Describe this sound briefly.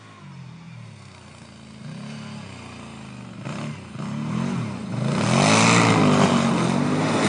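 Can-Am Renegade 800 XXC ATV's V-twin engine coming closer from a distance and growing steadily louder.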